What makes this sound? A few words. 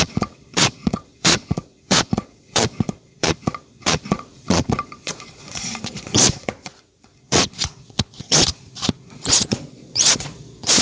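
milk squirt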